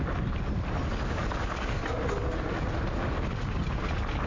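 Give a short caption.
Steady wind rumble on the microphone of a moving enduro motorcycle, mixed with its engine running.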